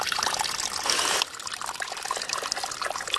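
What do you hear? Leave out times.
Water trickling from a garden fountain's tap into a stone basin while a dog laps at it, a steady splashing with many small ticks.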